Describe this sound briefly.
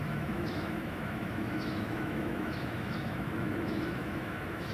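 Seino Railway DD403 diesel locomotive's engine running steadily as it slowly approaches hauling loaded limestone wagons.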